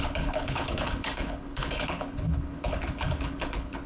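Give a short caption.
Typing on a computer keyboard.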